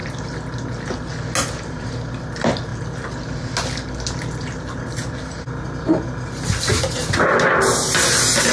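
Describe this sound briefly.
A metal spoon clicking against a ceramic bowl while chicken is stirred.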